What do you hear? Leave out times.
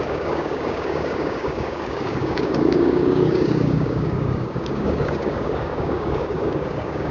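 A vehicle's engine running steadily while driving, with wind noise on the microphone and road noise.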